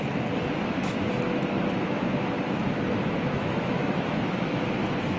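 Steady rushing machinery noise with a faint steady hum running through it, of equipment running in an electric locomotive shed.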